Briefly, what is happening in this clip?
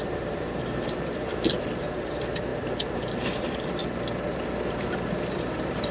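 A steady low hum from a parked car's running engine, heard inside the cabin.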